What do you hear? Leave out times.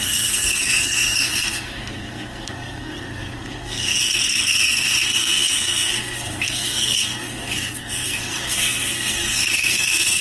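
Pegas bandsaw cutting through a small wooden block, a high hissing rasp while the blade is in the wood over a steady motor hum.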